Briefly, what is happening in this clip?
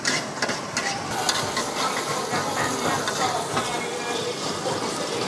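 A knife chopping on a thick wooden chopping block makes a run of sharp knocks.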